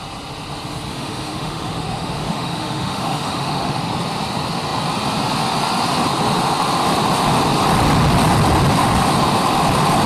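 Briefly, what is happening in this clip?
Motorcycle riding heard from a chest-mounted action camera: the engine running under heavy wind rush on the microphone.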